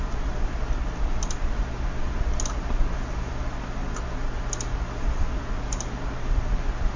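Computer mouse clicking four times, each a short, sharp double click of press and release, over a steady low hum.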